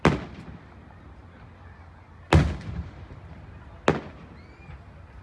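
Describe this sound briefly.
Aerial firework shells bursting.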